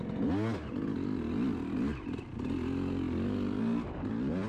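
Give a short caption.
Yamaha YZ250 single-cylinder two-stroke dirt bike engine being ridden, revving up and dropping off again and again as the throttle is worked.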